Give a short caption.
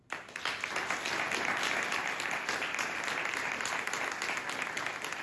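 The last notes of a grand piano fade away.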